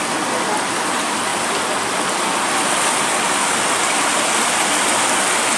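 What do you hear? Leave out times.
Seawater washing and splashing over shoreline rocks, a steady rush.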